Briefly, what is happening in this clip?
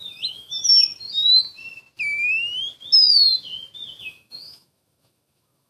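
Oriental magpie-robin singing: phrases of varied clear whistles and downslurred notes, broken by several short pauses.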